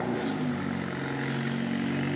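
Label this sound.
car engine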